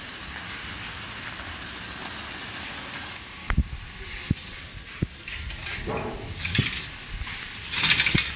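Automatic fabric spreading machine running with a steady mechanical hum while laying denim. From about three and a half seconds in, several sharp knocks and clacks come over it, with a brief hissing rustle near the end.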